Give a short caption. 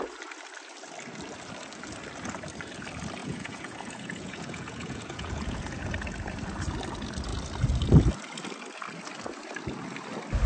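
Water from a fountain's thin jets trickling and splashing steadily into a stone basin.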